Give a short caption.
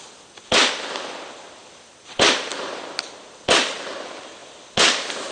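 Consumer firework cake with mine and flying-fish effects, firing shot after shot.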